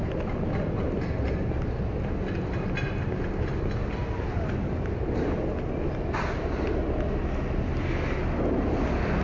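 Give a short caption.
Outdoor riverside ambience: wind buffeting the microphone over a steady rumble of road traffic.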